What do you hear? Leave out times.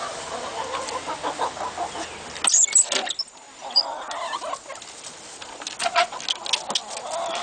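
Domestic chickens clucking on and off.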